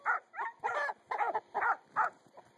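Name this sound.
dog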